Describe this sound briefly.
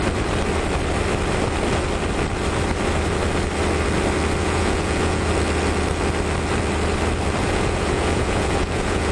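Engine and propeller of a light single-engine aircraft running steadily in cruising flight: a constant, unchanging drone.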